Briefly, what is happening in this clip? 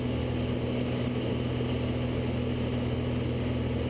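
Light aircraft's piston engine and propeller droning inside the cockpit during landing.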